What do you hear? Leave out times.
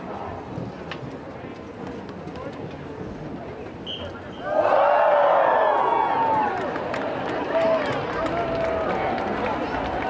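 Crowd cheering and yelling.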